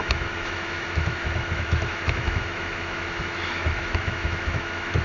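Typing on a computer keyboard, heard as irregular soft low thuds with an occasional sharper click, over a steady electrical hum.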